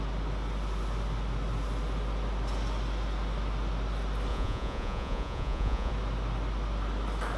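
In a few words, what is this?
table tennis ball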